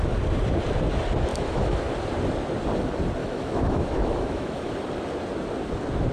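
Mountain stream rushing over rocks in a steady wash, with gusts of wind buffeting the microphone. A brief light click about one and a half seconds in.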